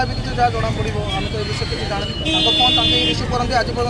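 A man talking in the foreground over traffic noise, with a vehicle horn sounding one steady note for just under a second about two and a half seconds in.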